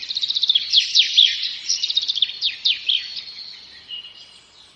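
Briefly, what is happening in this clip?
A songbird singing in about five phrases of rapid, high trills and chirps, with short pauses between them.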